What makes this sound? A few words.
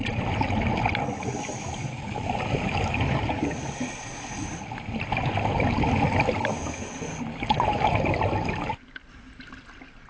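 scuba bubbles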